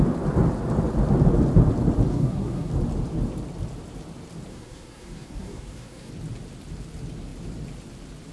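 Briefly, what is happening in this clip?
Thunderstorm with steady rain.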